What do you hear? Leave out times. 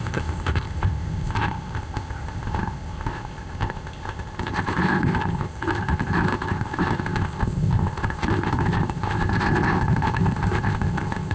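A Citi Bike share bicycle ridden over a brick paver path, with a constant low rumble of wind on the microphone and frequent rattles and clicks from the bike.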